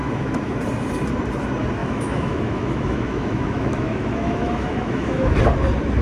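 New York City subway L train car in motion, heard from inside: a steady rumble of wheels on the rails with faint thin whines, and a sharp jolt about five and a half seconds in.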